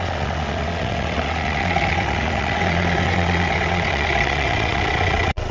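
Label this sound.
vehicle engine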